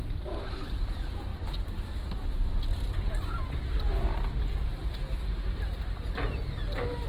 Nangan Township, Taiwan - On a yacht
On a yacht, Soon arrived at the pier